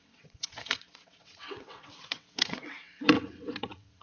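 Sheets of paper being handled and set down on a lectern: a few short rustles and taps, over a faint steady hum.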